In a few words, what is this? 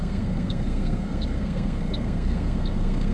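turn signal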